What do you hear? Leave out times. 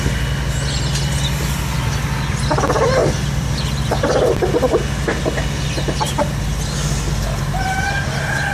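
Domestic chickens clucking as they feed, with a few drawn-out calls and scattered short taps over a steady low hum.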